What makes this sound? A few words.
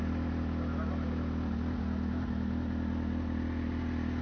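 motorcycle engine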